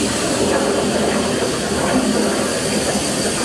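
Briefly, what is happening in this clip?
Plasma arc of a Langmuir Crossfire Pro CNC plasma table hissing steadily as the torch cuts quarter-inch aluminum sheet.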